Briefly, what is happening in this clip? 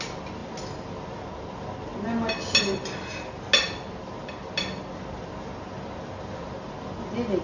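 Kitchen utensils knocking against dishes while food is served: about ten separate, irregular clinks.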